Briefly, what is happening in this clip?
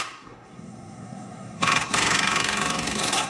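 Air impact wrench hammering the screw of a ball joint press, pressing a new ball joint into a steering knuckle.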